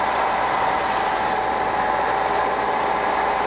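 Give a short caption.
Cement pumping unit running steadily while pumping oilfield cement slurry through the test line: a loud, even engine-and-pump drone with a constant whine.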